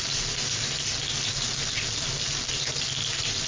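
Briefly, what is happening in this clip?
Meat and vegetables sizzling on an electric tabletop grill plate.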